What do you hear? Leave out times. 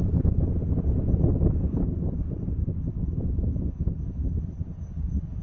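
Steady low rumble of a car driving, heard from inside the car, with faint high-pitched insect chirping repeating evenly over it.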